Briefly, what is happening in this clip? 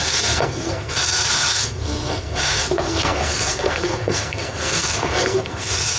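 A person blowing up an inflatable Aquamania swim ring by mouth.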